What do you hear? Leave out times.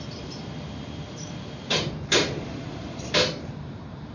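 Suspended gondola work platform being run from its control box during a leveling test.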